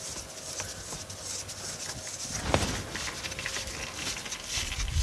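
Hydraulic fluid trickling steadily from the tractor's drain into an oil pan as a fine, pattering hiss, with one sharp clink or knock about three seconds in.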